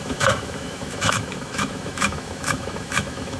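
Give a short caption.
Home kitchen food-prep sounds: scattered sharp taps and knocks of utensils.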